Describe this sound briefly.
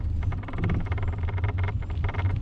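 Bicycle riding along a road: a steady low rumble of tyres and movement, with frequent small rattles and clicks throughout.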